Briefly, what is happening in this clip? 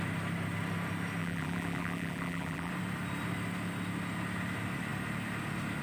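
Steady engine and road noise of a moving road vehicle, heard from inside it; the engine hum shifts pitch a few times.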